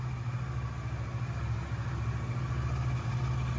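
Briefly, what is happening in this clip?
Kawasaki Versys 650 BS6's parallel-twin engine idling steadily through its stock exhaust.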